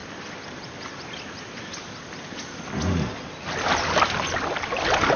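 African forest elephants' feet splashing and sloshing through shallow muddy water, starting a little past the middle, over a steady high insect chorus. A short low call is heard about three seconds in.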